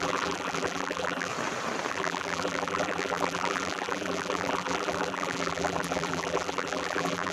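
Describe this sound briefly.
Rain falling steadily on a concrete rooftop, an even hiss of many drops that holds without a break.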